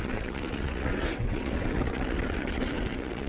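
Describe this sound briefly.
Mountain bike ridden fast along a trail: wind buffets the microphone, with scattered knocks and rattles from the bike.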